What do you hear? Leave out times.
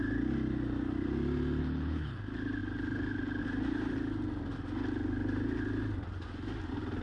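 Off-road vehicle engine running continuously while riding, its pitch wavering up and down with the throttle.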